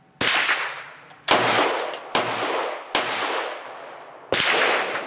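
Five sharp gunshots about a second apart, each trailing off in a long echo.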